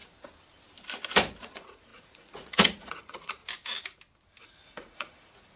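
Knocks and clicks of a chisel prying at wooden window trim, with two sharp knocks about a second and a half apart and lighter taps and creaks around them.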